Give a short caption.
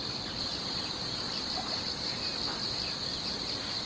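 Steady chorus of crickets and other insects chirping, with brief bird chirps scattered through it.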